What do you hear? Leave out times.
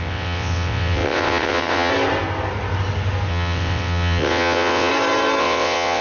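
Diesel freight locomotive's air horn blowing for a grade crossing: the tail of one blast.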